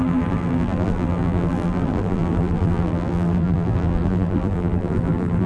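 Steady road and engine noise inside the cabin of a moving Honda car, with a low, even hum.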